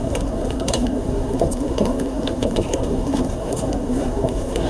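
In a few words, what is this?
handling noise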